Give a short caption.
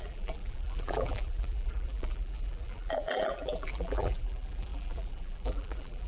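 A woman drinking through a plastic straw at close range, swallowing.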